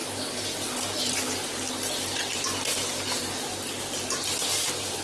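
Soft wet squishing and small ticks of bread stuffing being pressed by hand into a plucked quail over a stainless steel bowl, with a sharp click about two and a half seconds in. A steady low hum runs underneath.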